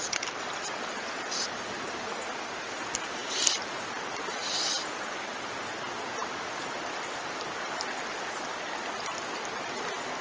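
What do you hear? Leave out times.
Shallow river running over stones, a steady rush of water. Several brief louder bursts break through it.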